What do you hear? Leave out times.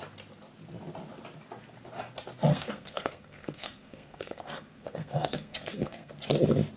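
A French bulldog sniffing and snuffling close to the microphone as it hunts for treats on the floor, with crunching as a treat is chewed. The sounds come as a string of short, irregular bursts.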